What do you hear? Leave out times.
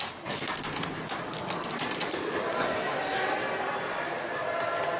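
Montgomery elevator car's door equipment clicking and rattling in quick runs of clicks.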